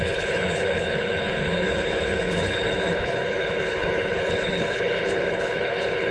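Hydraulic pump of an RC model Liebherr A918 excavator running steadily with a droning whine while the boom swings the grapple saw.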